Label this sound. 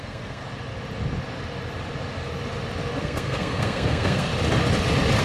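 freight train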